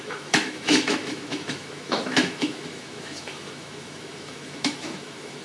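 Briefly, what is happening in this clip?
A handheld can opener being worked on a tin can.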